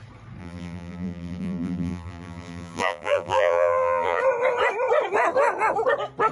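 Stray puppies barking and yipping at an unfamiliar visitor, a rapid run of high-pitched barks starting about three seconds in.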